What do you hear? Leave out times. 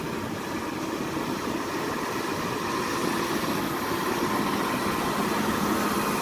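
Tata 1613 tipper truck's diesel engine running as the truck drives slowly along a rutted dirt road.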